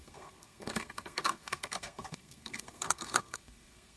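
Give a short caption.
Small Phillips precision screwdriver driving screws through a circuit board into its standoffs: light clicking and scratching in four short clusters.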